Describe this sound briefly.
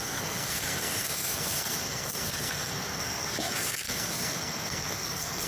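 Insects chirring in one steady, high, continuous note.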